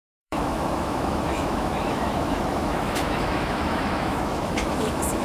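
Jet airliner cabin in flight: a steady drone of engines and rushing air, starting abruptly after a half-second gap of silence.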